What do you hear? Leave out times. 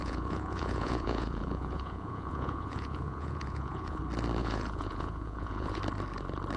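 Dirt bike engine running under changing throttle as it rides a rough trail, with frequent knocks and rattles from the bumps.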